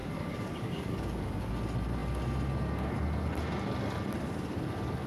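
Motorcycle on the move: steady engine running under a rush of wind and road noise.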